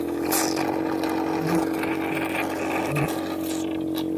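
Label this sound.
motor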